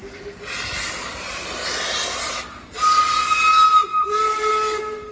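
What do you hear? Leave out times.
Steam locomotive pulling away.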